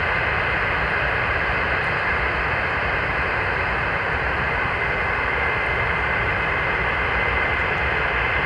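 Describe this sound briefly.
Avro Vulcan XH558's Rolls-Royce Olympus turbojets running steadily on a ground engine test: a high, steady whine over an even rushing roar.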